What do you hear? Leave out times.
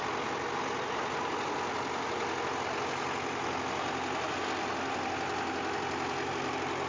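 Diesel engines of vintage Ford tractors running steadily at low engine speed as the tractors drive slowly past, close by.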